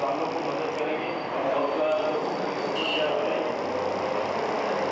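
Indistinct speech in a room, over a steady background noise.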